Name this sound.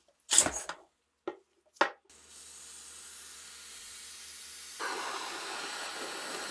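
spray can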